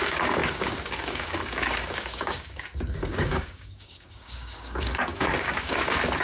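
Dry reformed chalk chunks crunching and crumbling as they are squeezed apart by hand, with a fine, crackly patter of breaking pieces and falling powder. The crumbling eases off for a moment around the middle, then starts up again.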